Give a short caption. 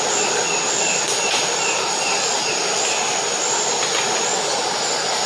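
A capuchin monkey tearing at a maripa palm: sharp snaps and cracks of breaking palm material stand out at irregular moments.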